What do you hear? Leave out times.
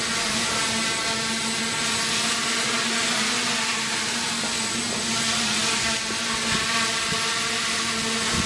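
Quadcopter's electric motors and propellers buzzing steadily in flight, a hum of several tones whose pitch wavers slightly.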